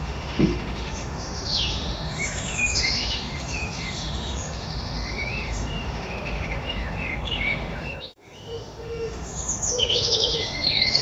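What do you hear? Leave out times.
Songbirds singing and chirping, many short trills and calls, over a faint low background rumble.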